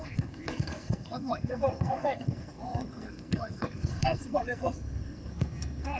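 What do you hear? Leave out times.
A football being kicked and caught over and over in goalkeeper drills: many sharp thuds at irregular intervals.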